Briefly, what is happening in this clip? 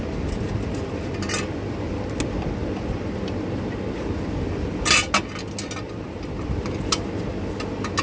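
Scattered light metallic clinks and taps of steel bolts and a socket extension being handled while bolts are started by hand under the engine, over a steady low hum.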